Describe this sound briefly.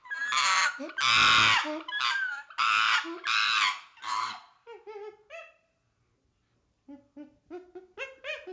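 Young chimpanzee calling in two runs of short, shrill, wavering squeals and hoots.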